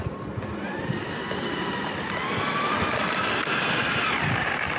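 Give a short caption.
Whine of an LGB garden-railway model locomotive's electric motor and gears as it pushes a snowplough through snow along the track. The whine rises in pitch and grows louder as the train approaches.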